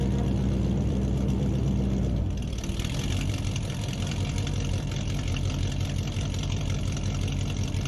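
Engine running with a steady low hum, which about two seconds in changes to a rapid, even low pulsing.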